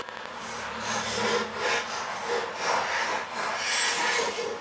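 A man breathing hard through his nose in slow breaths about a second apart while he strains at a brake line fitting, with faint rubbing of a wrench and a click at the start.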